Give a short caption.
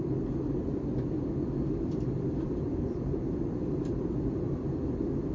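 Airliner cabin noise inside an Airbus A321neo on approach: a steady, dense rumble of airflow and engines.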